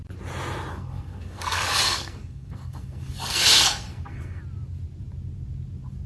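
Three short breathy puffs of air, each louder than the last and the third the loudest, over a low steady hum.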